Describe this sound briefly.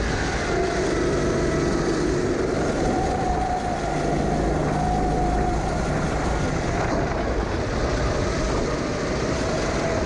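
Racing kart engine heard onboard at speed. Its pitch rises on the straights and drops into the corners over and over as the throttle is worked around the lap.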